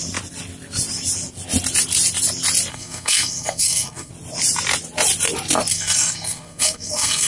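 Whiteboard eraser rubbing across the board in short, irregular strokes, a faint scratchy swishing, with one sharp knock about three seconds in.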